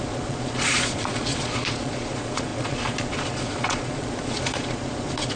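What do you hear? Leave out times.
A sheet of printer paper being handled and folded by hand: scattered light crinkles and taps with a few short rustles as the paper is slid into place and pressed flat. A faint steady hum lies underneath.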